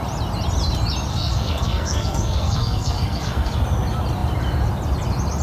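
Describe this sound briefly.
Small songbirds chirping and trilling.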